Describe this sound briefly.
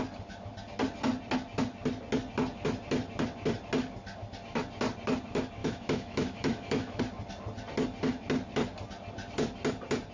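Power hammer pounding a red-hot steel knife blade.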